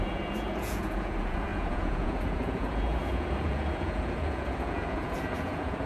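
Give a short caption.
Steady low rumbling background noise with a few faint high ticks.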